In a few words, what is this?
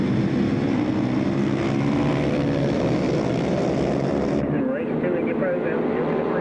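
motorcycle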